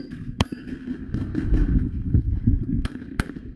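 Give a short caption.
Pistol shots fired in a USPSA stage run: about thirty sharp reports, mostly in quick pairs and short runs, with brief gaps between strings.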